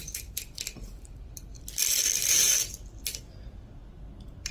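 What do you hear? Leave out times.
Small steel shot pellets from a 16-gram steel shotgun cartridge being tipped into a shallow dish: scattered sharp clicks and rattles.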